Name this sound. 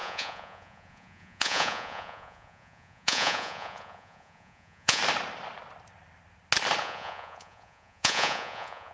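pistol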